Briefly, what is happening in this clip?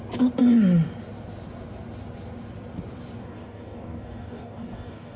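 Light handling of small paper pieces being pressed onto a metal nail-stamping plate, with a few small clicks.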